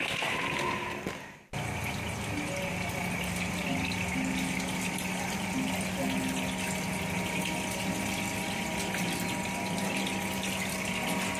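A few short knocks in the first second or so, then a small 12 V DC water pump, powered from a 120 W solar panel, squirting a thin jet of water that splashes steadily onto the pond surface, with a faint steady low hum.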